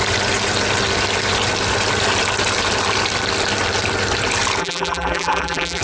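Hot water poured steadily from a glass bowl into a wok of browned meat, splashing into the pan and easing off near the end.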